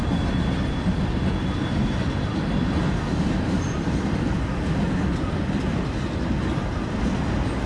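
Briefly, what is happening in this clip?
Freight cars of a passing freight train rolling by at close range: a steady rumble of steel wheels on rail, with a thin, high wheel squeal held for long stretches.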